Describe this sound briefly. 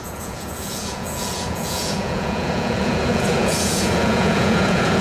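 Kaindl container freight train hauled by a pair of ÖBB 1163 electric locomotives passing on the rails.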